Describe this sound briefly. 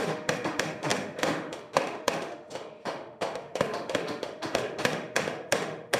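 Several hammers driving nails into small wooden birdhouse kits at once.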